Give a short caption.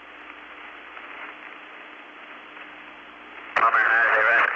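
Two-way voice radio traffic with a narrow, tinny sound: three long stretches of hard-to-make-out speech over a steady static hiss, with hiss alone between them.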